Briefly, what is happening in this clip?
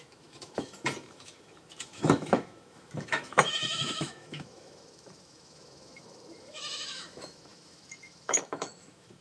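Hammer blows on a steel punch and cold chisel driven against an old carriage leaf spring: sharp metallic strikes, often in quick pairs or runs of three, irregularly spaced, as the spring's leaves are knocked apart.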